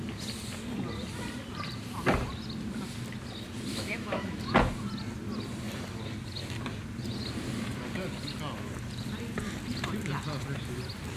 Huldange, Luxemburg - Huldange, bull meadow at street
An der Straße eine Wiese mit mehreren Stieren. Ein Mann fegt im Hinterhof, Kinder spielen an der Straße gegenüber. Der schnaubende Atem eines Stieres am Zaun. Im Hintergrund ein Gespräch.
At the street a meadow with a group of bulls. A man sweeps the floor of his backyard. Children play across the street. The breath of a bull at the fence .In the background a talk.